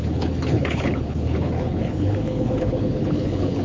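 Engine of an open safari game-drive vehicle running steadily as it drives along a dirt track.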